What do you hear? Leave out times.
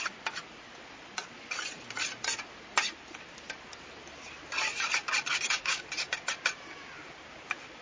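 A metal spoon stirs and scrapes a sauce in a small stainless steel bowl, in bouts of quick clinking and scraping with brief metallic ringing.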